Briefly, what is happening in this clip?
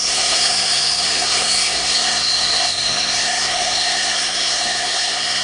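TEI TS1400 turboshaft engine spooling down after shutdown.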